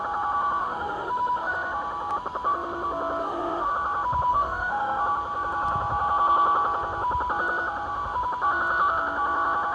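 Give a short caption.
The 'Japanese slot machine' (XSL) shortwave multi-tone data signal heard in upper sideband on a Tecsun PL-600 portable receiver: several steady tones stepping quickly between pitches in a rapid warbling, beeping pattern, over a hiss of radio static.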